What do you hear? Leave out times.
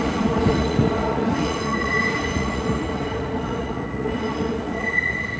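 Kintetsu 'Aozora II' charter train moving slowly away over curved junction track, its wheels squealing.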